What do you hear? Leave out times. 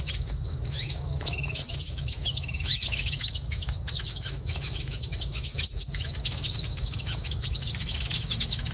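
Sunbirds chirping: many short, high, thin notes in quick flurries, over a steady high-pitched insect drone.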